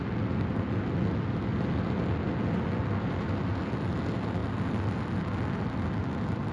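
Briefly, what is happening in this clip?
Launcher E-2, a mostly 3D-printed 22,000 lbf oxidizer-rich staged-combustion LOX/kerosene liquid rocket engine, firing at steady state: a loud, unbroken noise, heaviest in the low end, that holds an even level with no change in thrust.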